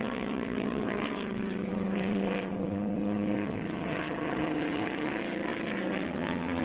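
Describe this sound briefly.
Single-engine aerobatic propeller plane flying overhead.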